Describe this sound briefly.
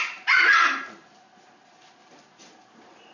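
Miniature schnauzer puppy barking and yipping in repeated short bursts with quiet gaps between, and thin whining in between in the first part.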